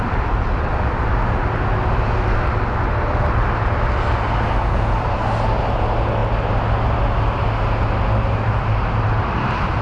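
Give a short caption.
Distant jet airliner noise from an Air Dolomiti Embraer E195 landing, a steady whooshing roar with a few faint held engine tones over a constant low rumble.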